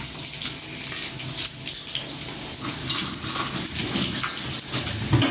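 Fish deep-frying in a wok of hot oil: a steady sizzle with fine crackling.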